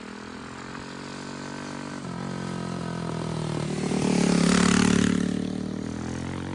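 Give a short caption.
Small motorcycle engine (AJS Raptor DD50E) running under way.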